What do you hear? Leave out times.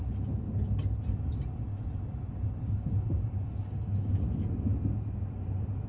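Cabin noise of a JR Joban Line limited express Hitachi (E657 series electric train) under way: a steady low rumble of wheels on rail.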